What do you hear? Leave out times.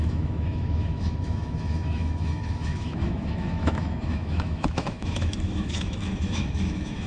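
Steady low rumble of supermarket background noise from the refrigerated display cases and store machinery.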